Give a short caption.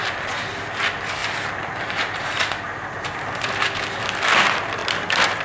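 Dressmaking scissors snipping through a paper pattern and the fabric beneath.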